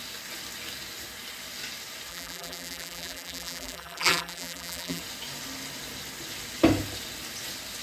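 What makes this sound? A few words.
kitchen tap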